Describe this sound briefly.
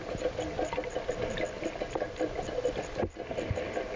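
Underwater noise picked up by a submerged camera: a steady hum of a boat engine carried through the water.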